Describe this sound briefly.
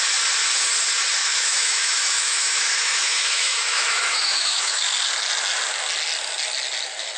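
Angle grinder grinding the steel of a seed-planter part, cleaning the metal before it is welded.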